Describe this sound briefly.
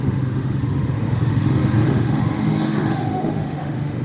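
Small commuter motorcycle's engine running steadily at cruising speed, heard from the rider's seat.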